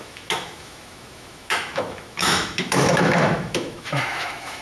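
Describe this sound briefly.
Torque wrench ratcheting and clicking in several short bursts as brake caliper mounting bolts are tightened to 70 foot-pounds, with knocks of steel tool on metal between them.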